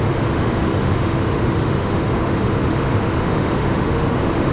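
Steady cockpit noise of a Cessna Citation Excel business jet at climb power: its twin turbofans and the rush of air over the airframe. Two faint steady hums under it fade out about two seconds in.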